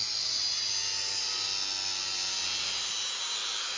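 Cordless angle grinder with a thin cut-off wheel running steadily under load as it cuts about half an inch off a metal rod, giving a continuous high whine.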